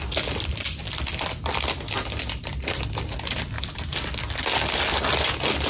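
Plastic packaging crinkling and rustling as a phone case is unwrapped by hand, with louder crackles near the end.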